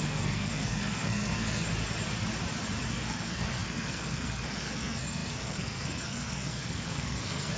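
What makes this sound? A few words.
engine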